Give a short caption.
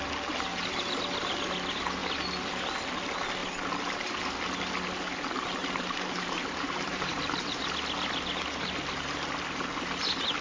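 Water trickling and pouring steadily.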